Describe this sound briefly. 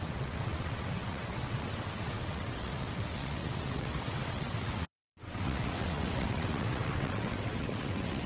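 Steady rushing noise of wind and water on a flooded city street, with a low rumble of traffic.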